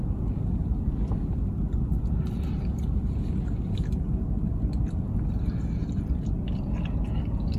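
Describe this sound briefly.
A man chewing a mouthful of barbecue, with faint, scattered small mouth clicks, over a steady low hum in a car's cabin.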